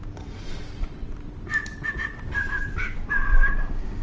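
Someone whistling a few short held notes at slightly different pitches, starting about two seconds in.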